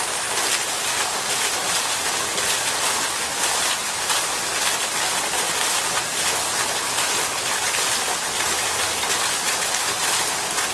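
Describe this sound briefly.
Pond fountain's vertical water jet falling back onto the pond surface, making a steady, unbroken splashing.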